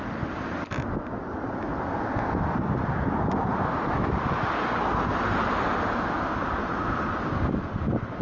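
Wind buffeting the microphone over a steady outdoor rumble of traffic noise, which swells in the middle and eases off near the end.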